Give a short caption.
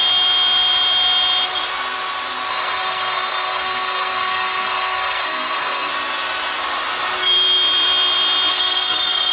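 Router on a Legacy Ornamental Mill CNC, fitted with a two-flute straight cutter, running with a steady hum while milling a wooden leg blank.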